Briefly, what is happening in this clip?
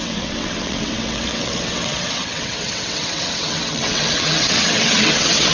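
Road traffic on a rain-wet road: cars and a bus passing one after another, tyres hissing on the wet surface.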